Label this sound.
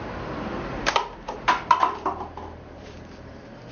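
toy gun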